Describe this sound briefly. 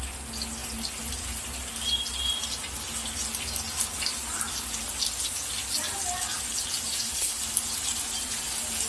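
Rohu fish steaks shallow-frying in oil in a nonstick pan, sizzling steadily with a fine crackle. A steady low hum runs underneath.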